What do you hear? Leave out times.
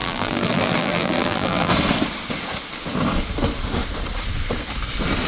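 Footsteps crunching in snow and a plastic sled loaded with scrap metal sliding and scraping over the snow as it is dragged.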